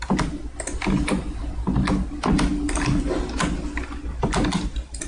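Computer keyboard keys being pressed: about fifteen sharp keystrokes at an uneven pace, some in quick runs, as shortcut keys are entered.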